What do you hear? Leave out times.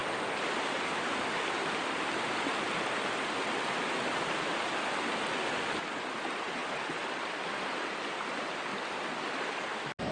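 Shallow, rocky mountain creek rushing over riffles and stones, a steady water noise.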